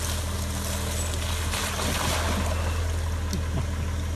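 1996 Jeep Grand Cherokee ZJ's engine running low and steady as the Jeep creeps into a muddy puddle, with a swell of water sloshing around the tyres about one and a half seconds in.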